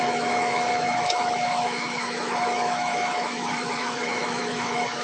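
Steady mechanical hum of a running electric motor, with several held tones, dropping slightly in level about two seconds in.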